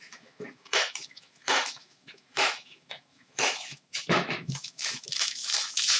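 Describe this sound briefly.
Foil-wrapped hockey card pack torn open and its wrapper crinkled, after a cardboard card box is slit open, heard as a string of short, sharp crackles and taps.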